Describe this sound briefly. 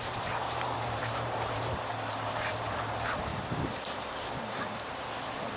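Two dogs play-fighting on grass: scuffling with sharp clicks and knocks now and then, and a few brief dog noises. A low steady hum comes and goes in the background.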